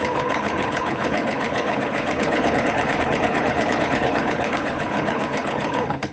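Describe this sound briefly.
Electric domestic sewing machine stitching a seam at a steady fast speed, the needle going in a rapid even rhythm over a faint motor whine.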